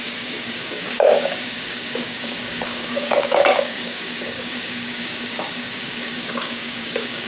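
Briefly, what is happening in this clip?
A man drinking iced green juice from a plastic tub: a few short, sharp drinking sounds as he swallows and the ice knocks in the tub.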